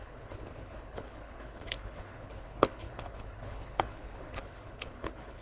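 Close-miked eating with the hands: scattered wet mouth clicks and chewing, plus fingers picking at rice and side dishes, with two sharper clicks about two and a half and three and a half seconds in. A steady low rumble runs underneath.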